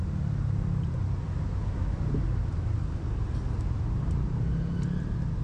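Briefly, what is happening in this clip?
Steady low rumble of road traffic.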